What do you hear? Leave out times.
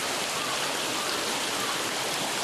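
Shallow mountain stream running over rocks and stones: a steady, even rush of water.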